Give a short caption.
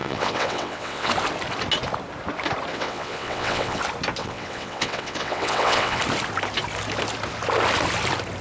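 Wind buffeting the microphone and choppy water splashing against a boat's hull in uneven surges.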